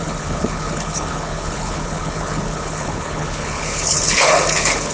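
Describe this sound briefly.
Heavy road-construction machine's diesel engine running steadily.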